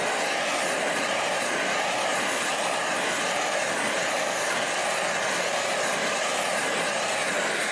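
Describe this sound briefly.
Gas torch flame hissing steadily on the welded joint of a band saw blade, heating the thick weld to temper it after butt welding.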